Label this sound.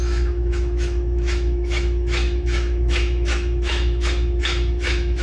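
screwdriver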